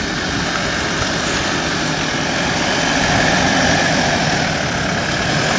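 Kia Sorento SUV's engine running steadily under load as it climbs a steep slope, growing somewhat louder as it approaches.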